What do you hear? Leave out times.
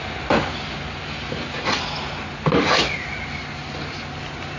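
Hand plastering of a wall patch: scattered knocks and clacks of a plastering knife and plaster tub against each other and the wall, about seven in all, over a steady low hum.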